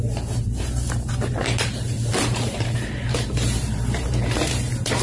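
Plastic packaging being handled: a few scattered crinkles and rustles as a foil-lined treat bag is set down and the next package is picked up, over a steady low hum.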